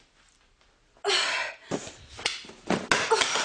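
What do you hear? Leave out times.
Hard breathing during fast sandbag squat reps.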